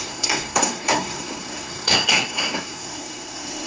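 Metal spoon clinking and scraping against an enamel pan while stirring chopped onion and scallion, a string of short knocks with the loudest pair about two seconds in.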